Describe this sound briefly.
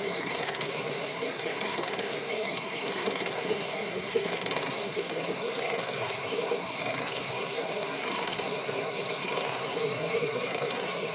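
Large metal-turning lathe running, its gears whining steadily over a constant mechanical clatter. The whine steps to a slightly different pitch a few times.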